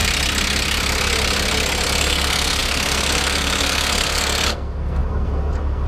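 Heavy truck diesel engine idling steadily under a loud hiss that starts suddenly and cuts off about four and a half seconds in.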